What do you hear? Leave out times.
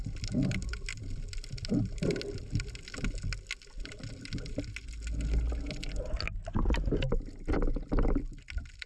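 Water sloshing and gurgling, muffled as heard through an underwater camera housing, with uneven low rumbles as the swimmer moves.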